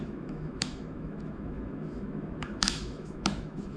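The plastic clips of an M1 MacBook Air's space bar snapping into place as it is pressed down onto its mechanism. There are about six sharp, irregular clicks, the loudest close together about three seconds in.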